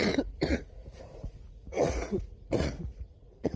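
A person coughing close to the microphone: five harsh coughs in three bouts, the first the loudest.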